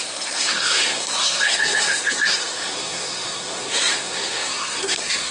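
A bird calling a quick run of about six short rising notes about two seconds in, over a steady hiss of light rain.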